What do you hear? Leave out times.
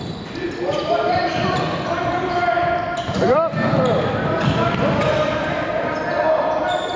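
Basketball dribbling on a hardwood gym floor.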